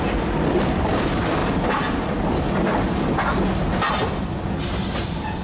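Tosaden streetcar running along the street track, a steady rumble of wheels on rail with a few faint clicks, easing slightly near the end.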